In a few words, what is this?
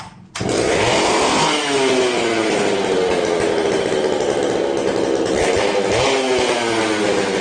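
chainsaw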